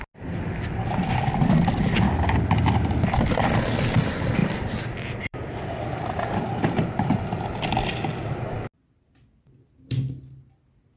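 Small rubber-tyred LEGO Technic bike rolling across outdoor plank decking: a steady rumble with scattered small knocks. It cuts off about eight and a half seconds in, and a brief handling knock follows about a second later.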